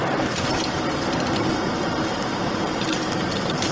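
Steady road and engine noise inside a moving car's cabin, picked up by the dashcam, with a couple of light clicks under a second in.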